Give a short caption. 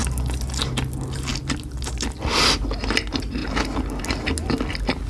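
Close-miked eating of instant noodles: dense chewing and slurping with small clinks of a fork and spoon on the plate, over a steady low hum.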